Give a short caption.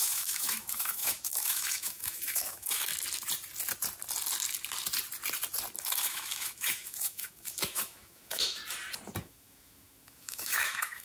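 Slime being squeezed, kneaded and stretched by hand, making a dense, irregular run of sticky clicks and pops.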